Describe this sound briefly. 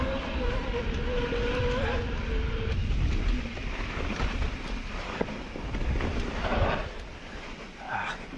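Electric mountain bike's drive motor whining while the rider pedals, its pitch wavering up and down, over tyre rumble on a dirt trail and wind on the microphone.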